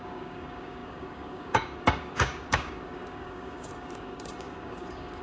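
An egg tapped four times in quick succession against the rim of a glass bowl to crack its shell.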